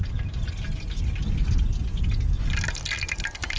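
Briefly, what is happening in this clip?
Low rumble with faint crumbly rustling as breadcrumbs are pressed onto chicken drumsticks by hand.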